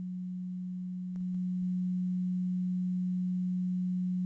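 Steady 182 Hz sine tone from the PhET Sound simulation. About one and a half seconds in, with a faint click, it steps up in loudness and then holds. This is the raised amplitude reaching the listener after a short delay.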